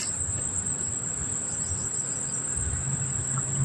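Insects, crickets by their sound, trilling as one steady, unbroken high-pitched note.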